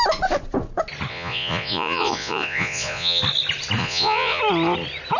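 Puppies whimpering and yipping: a quick run of short, high, rising-and-falling whines.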